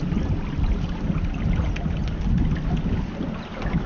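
Wind rumbling on the microphone of a small sailboat under way, over a steady wash of water along the hull with a few faint ticks.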